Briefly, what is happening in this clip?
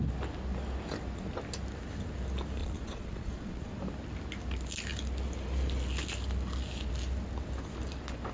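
Close-miked eating sounds: soft bites into a cream-layered sponge cake and chewing, with scattered small wet mouth clicks over a steady low hum.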